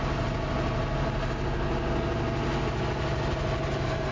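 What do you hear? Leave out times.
A large engine running steadily, a constant low drone that does not change in speed.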